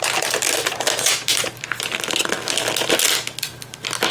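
Clear plastic stamp sheet crinkling and crackling irregularly as it is handled to pick out a photopolymer stamp, loudest a little after three seconds in.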